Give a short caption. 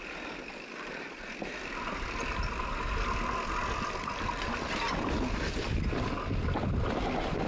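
Mountain bike riding over a rough trail.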